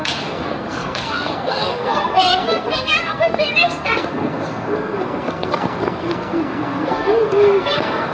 Bihać, Bosnia and Herzegovina - Bihać streets
September 1996 - Bosnia after war. Recorded on a compact cassette and a big tape recorder !
Bihać was hardly destroyed by war because of conflict (1995, july 23). Now every children play loudly in streets.
17 September 1996